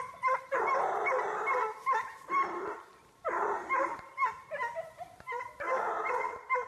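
Young hunting dogs barking and yelping in runs of short, high-pitched calls, several a second with brief pauses: hounds giving tongue while being started on wild boar.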